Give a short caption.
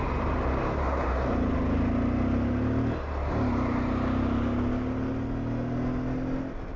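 Bajaj CT 125X's single-cylinder 125 cc engine pulling as the motorcycle rides along a highway, under a steady rush of wind on the microphone.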